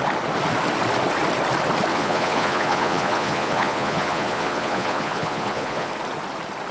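Steady sound of flowing stream water, fading out over the last couple of seconds.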